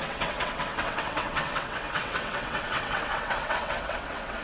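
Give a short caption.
Freight train of tank cars rolling past with a steady rumble and rush of steel wheels on rail.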